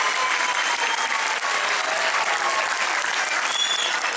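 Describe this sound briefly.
Audience applauding steadily, with a few faint voices calling out over the clapping.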